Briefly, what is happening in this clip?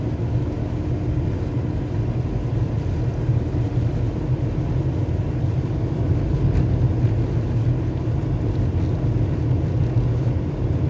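Cabin noise of a Volkswagen Golf IV driving on a snow-covered road: a steady low rumble of engine and tyres.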